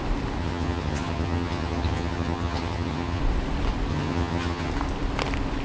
Starbeck Ave, Newcastle upon Tyne, UK - Rain, birdsong, Starbeck Avenue
Walking Festival of Sound
13 October 2019
Rain and quiet birdsong.
England, United Kingdom